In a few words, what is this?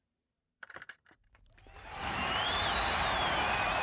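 crowd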